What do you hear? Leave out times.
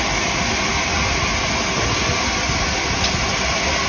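Steam locomotive standing with a steady, loud hiss of steam.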